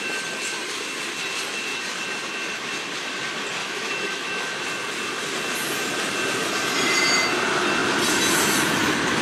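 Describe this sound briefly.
CN mixed freight train's cars rolling past on jointed track, wheels clacking steadily with a thin, continuous wheel squeal.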